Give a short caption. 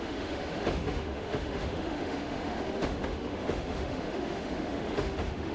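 Passenger train hauled by a ChS2K electric locomotive passing close by at speed.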